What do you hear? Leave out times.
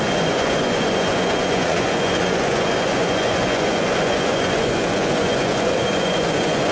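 Potato french fry production line machinery running: a steady, loud mechanical noise with a thin, constant high whine over it.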